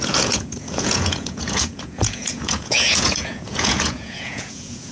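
Wooden toy train cars pushed by hand along wooden track, giving irregular clicks, knocks and light rattling, with a dull thump about one and a half seconds in.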